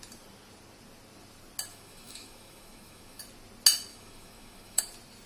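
A glass mixing bowl clinking as vegetables and spices are mixed in it by hand: a few sharp, separate clinks, the loudest about four seconds in.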